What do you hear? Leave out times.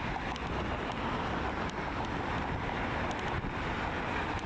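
Garbage trucks and other heavy trucks driving along a city street: engine and tyre noise, steady throughout.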